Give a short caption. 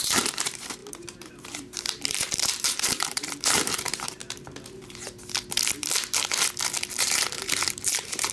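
Foil trading-card pack wrappers being torn open and crinkled by hand, in repeated crackling bursts with short pauses between packs.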